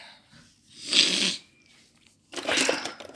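A short breathy laugh about a second in, then rustling and clicking as cables, chargers and phones are pushed about in a cluttered drawer.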